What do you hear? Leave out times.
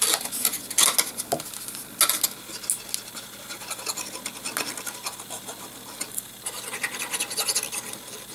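Red cardstock handled and rustling, with the sponge tip of a Tombow liquid glue bottle scratching along the paper flaps in short strokes.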